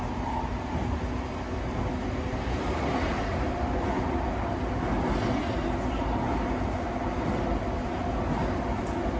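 Running noise inside the passenger car of an E131 series electric train under way: a steady rumble of wheels on the track with a faint steady hum.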